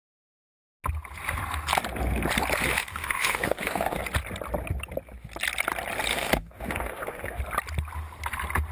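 Pool water splashing and rushing around a GoPro mounted on a kayak's bow as the kayak rolls over and comes back upright, with a low rumble throughout. It starts abruptly about a second in and drops briefly about two-thirds of the way through.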